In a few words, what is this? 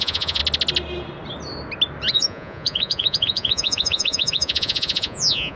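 goldfinch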